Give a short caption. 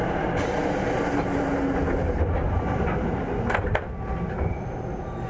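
Interior running sound of a JR East 205 series 3100 subseries electric train's motor car (MT61 traction motors) slowing for a station stop: a continuous rumble of wheels on rail, with falling motor tones and a few sharp clicks.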